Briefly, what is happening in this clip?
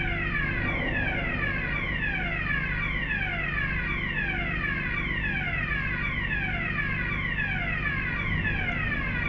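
Ferry vehicle-deck warning alarm sounding as the bow doors open and the ramp lowers: a falling tone repeated over and over without a break, over the steady low hum of the ship's machinery.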